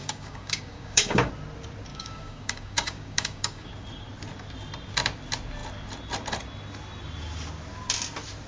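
Irregular sharp clicks and taps of a small screwdriver working the screws on a Lenovo G550 laptop's LCD hinge, with metal and plastic parts knocking as they are handled. The loudest click comes about a second in.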